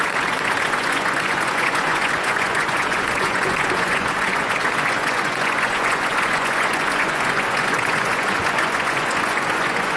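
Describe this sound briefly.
A large concert audience applauding, a dense, steady clapping that holds at the same level throughout.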